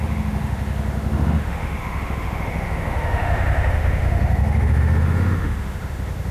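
Motorcycle engine running at low speed through tight turns, its pitch rising and falling with the throttle. It grows louder as the bike passes close by about three and a half to five and a half seconds in, then fades as it rides away.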